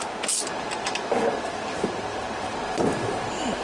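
Small handling sounds of wiring being worked at a battery cell's terminal, with a sharp click about three seconds in.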